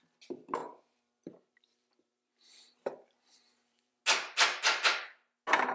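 Irregular sharp knocks and clacks of hand tools working a copper ribbon coil on a metal winding mandrel: scattered single strikes, then a quick run of four about four and a half seconds in and two more near the end.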